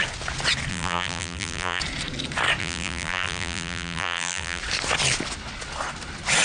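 An animal giving a series of about ten short, hoarse calls at irregular intervals, over steady background noise.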